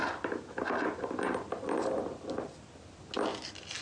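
A small metal pendulum and its chain being handled and set down on a selenite stick: a run of light rustles and clinks, then a sharper tap a little over three seconds in.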